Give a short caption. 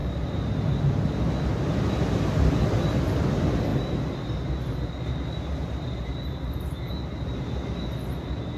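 Tropical night chorus.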